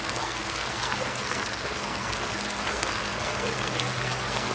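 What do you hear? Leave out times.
Shallow woodland stream running past a fallen log and spilling over a small riffle: a steady rush of flowing water.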